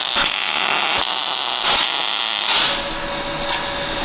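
MIG welder arc crackling steadily as it welds steel, stopping about three seconds in.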